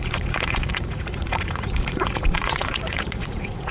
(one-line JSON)
{"title": "Bedřichov dam, Bedřichov, Česko - Ducks", "date": "2020-08-02 17:40:00", "description": "Ducks on the banks of Bedřichov Dam. Sunny warm summer afternoon.", "latitude": "50.82", "longitude": "15.14", "altitude": "774", "timezone": "Europe/Prague"}